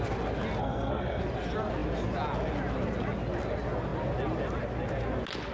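Low ballpark crowd murmur, then a single sharp crack of a wooden baseball bat striking the ball about five and a half seconds in, sending a ground ball to shortstop.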